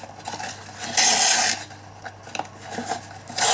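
Ribbon pulled through punched holes in a cardstock box with a threading needle: a loud swishing rustle about a second in and another at the very end, with small clicks and soft rustles of card between.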